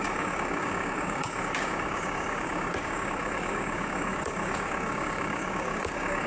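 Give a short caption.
Hatchet blows chopping into a dead elephant's skull at the root of the tusk.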